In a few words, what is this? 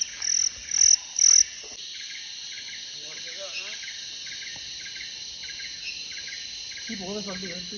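insect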